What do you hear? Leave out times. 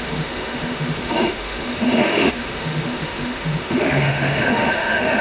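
Hammer tapping a small metal wedge into the eye of a hatchet head to fix it on its wooden handle.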